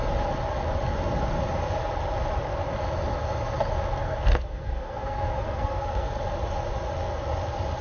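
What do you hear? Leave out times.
Wind buffeting the microphone and tyre noise from a road bicycle riding at speed, with a steady hum and a few sharp knocks.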